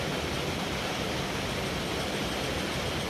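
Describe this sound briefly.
Steady rush of a waterfall's falling water.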